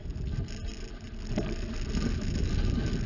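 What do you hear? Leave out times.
Wind buffeting the microphone over a low rumble from riding fast along a dirt trail, steady throughout with small surges in loudness.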